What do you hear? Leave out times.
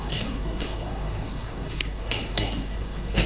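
Scattered small clicks and light scrapes of a screwdriver and small screws being handled against a black acrylic frame while a screw is fitted into its hole, about half a dozen sharp ticks over a steady low hum.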